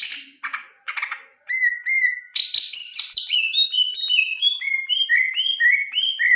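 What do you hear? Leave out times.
Green leafbird (cucak ijo) singing loudly in bursts: fast runs of varied whistled notes, mixed with short harsh rasping notes, with brief pauses between phrases.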